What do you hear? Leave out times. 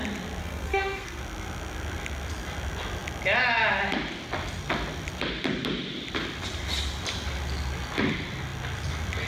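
A woman gives a dog short, quiet spoken commands.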